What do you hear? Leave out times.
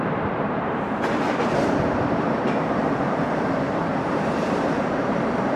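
Vossloh DE 18 diesel locomotive running light on its own, heard as a steady engine drone within constant outdoor background noise.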